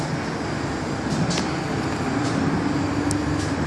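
Road traffic from the streets far below, a steady rumble. A low, steady engine hum comes in a little over two seconds in, with a few faint high ticks.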